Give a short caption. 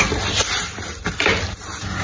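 Hands handling and lifting a white foam packing sheet out of a cardboard box: irregular soft scrapes and light knocks.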